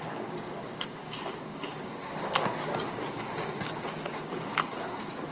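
A man chewing a mouthful of rice and spicy chicken-feet gravy close to the microphone, with scattered short wet clicks and smacks from the mouth.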